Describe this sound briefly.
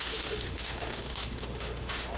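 Trading-card pack wrappers crinkling and tearing open in irregular bursts as packs are opened and cards handled, over a low steady hum.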